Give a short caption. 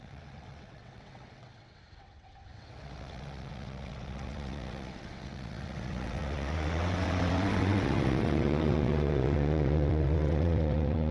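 Vehicle engines idling steadily.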